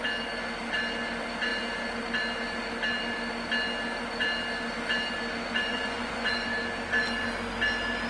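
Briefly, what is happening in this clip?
EMD F40PH-2 diesel locomotive pulling away and passing close by.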